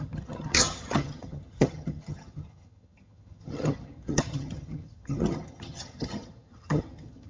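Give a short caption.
Red plastic tail light panel from a 1997 Lincoln Mark VIII being handled and shifted about: irregular knocks, clicks and scrapes.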